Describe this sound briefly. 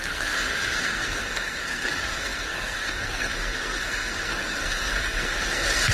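Rushing whitewater of a river rapid heard from a kayak riding through a wave train, a steady wash of water with splashes from waves and paddle strokes.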